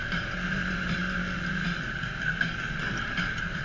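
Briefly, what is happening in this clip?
Side-by-side off-road vehicle's engine running steadily as it drives a rough, muddy trail, with a steady high whine over the engine and light knocks from the bumps.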